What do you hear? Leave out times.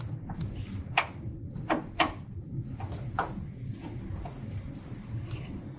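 Screwdriver clicking and scraping against the screws of a UV printer's sheet-metal carriage cover as they are loosened: scattered sharp clicks.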